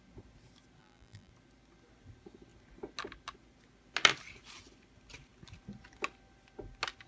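Scattered small clicks and taps of hobby tools and a plastic model freight car being handled on a table, with a louder clack about three and a half seconds in.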